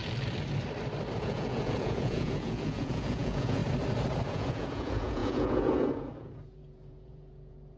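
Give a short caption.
Istobal M'Start rollover car wash heard from inside the car: a steady rumble with water running over the bodywork.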